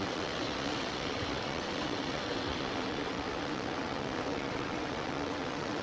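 Unisign Univers 4000 CNC machining centre running as its spindle head traverses: a steady mechanical hum and hiss with a constant low tone.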